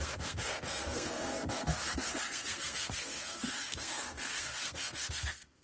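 Wadded towel rubbing freshly glued patterned paper flat onto cardstock: a continuous dry scratchy rubbing made of many quick strokes, breaking off briefly near the end.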